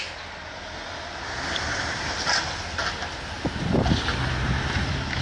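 Outdoor town ambience heard from above, with a motor vehicle running on the street below, loudest from about three and a half seconds in, and a few sharp knocks.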